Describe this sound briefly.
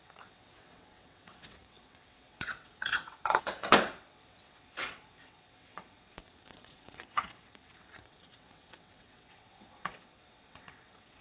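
Glossy slime being mixed by hand with plastic beads and small eraser charms in a glass dish: sticky crackles and squelches with scattered clicks of beads against the glass.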